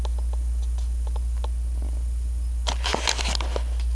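Movement and handling noise from a handheld camera being carried through a room: soft scattered clicks and taps over a steady low hum, with a few sharper knocks about three seconds in.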